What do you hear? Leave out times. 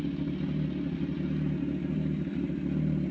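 Kawasaki Ninja 1000SX inline-four running steadily at idle, exhausting through an SC Project screen-type slip-on muffler with a rumbling exhaust note.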